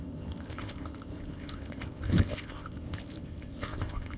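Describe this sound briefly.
Water lapping and moving at the waterside, a steady low wash, with a few brief knocks.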